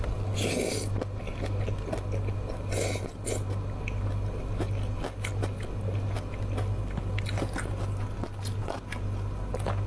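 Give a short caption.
Close-miked mouth sounds of a person eating cold noodles: steady chewing and biting with wet clicks and smacks, a few louder moments scattered through, over a steady low hum.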